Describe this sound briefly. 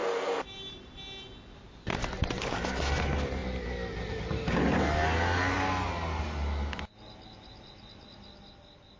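Motorcycle engine noise in short cut-together clips.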